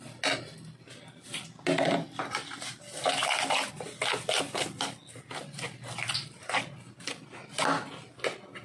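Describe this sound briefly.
A kitchen utensil scraping, clicking and knocking irregularly against plastic bowls and plates as food is handled, over a faint low hum.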